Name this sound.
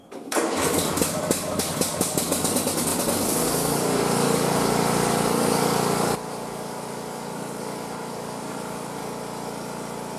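lawn tractor engine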